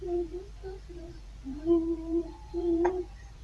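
A voice humming a wordless tune, a few short notes followed by two longer held ones.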